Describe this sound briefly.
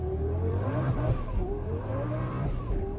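Twin-turbocharged Lamborghini Gallardo V10 accelerating hard, heard from inside the cabin.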